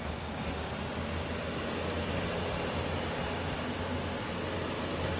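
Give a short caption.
JR East KiYa E195 rail-transport diesel train passing close by.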